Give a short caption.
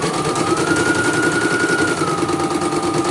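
CNY portable computerised embroidery machine stitching a design, a fast steady run of needle strokes over its motor whine.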